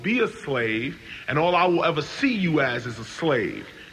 Emancipation Proclamation - Lincoln frees the slaves, KRS-One 1990